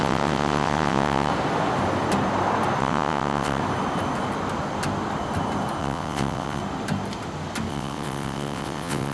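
Steady hum of city road traffic, with a few faint light ticks from footsteps.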